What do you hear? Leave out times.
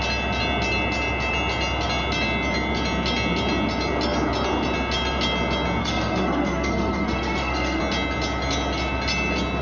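Diesel engine of a Metra SD70MACH locomotive running steadily at low throttle, a constant rumble with a few held whining tones over it.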